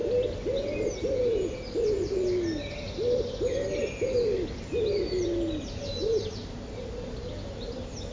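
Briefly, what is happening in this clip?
Dawn chorus of birds: a dense, continuous run of low, repeated arching calls, with scattered higher chirps and trills from several songbirds.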